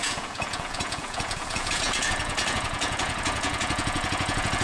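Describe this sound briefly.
Small gasoline engine of a Woodland Mills HM122 portable band sawmill being started.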